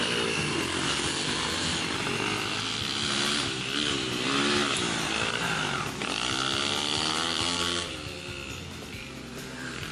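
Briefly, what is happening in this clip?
Small dirt bike engines revving on the track, rising and falling in pitch again and again as the bikes accelerate and ease off.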